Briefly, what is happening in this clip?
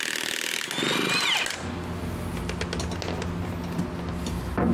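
Milwaukee M18 FUEL 3/4-inch cordless impact wrench hammering forklift wheel nuts loose.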